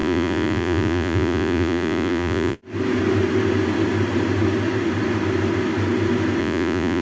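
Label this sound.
fan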